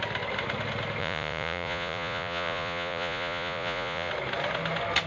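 JUKI Flora 5000 domestic sewing machine running at speed, its needle stroking rapidly and steadily as it stitches a decorative pattern. It stops with a sharp click near the end.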